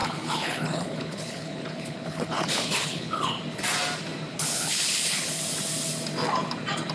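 Pneumatic spot welder with copper electrode arms clamping and releasing on a car body's sheet-metal seam: short hisses of compressed air from the gun, the longest lasting about a second and a half, over a steady low hum.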